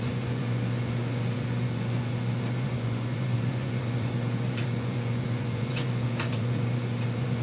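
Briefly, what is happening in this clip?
Steady electric motor hum with a constant low drone and higher overtones, with a few short metallic clicks and taps from hands working on parts inside a gas furnace's burner compartment.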